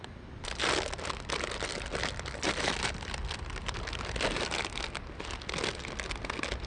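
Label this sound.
frying food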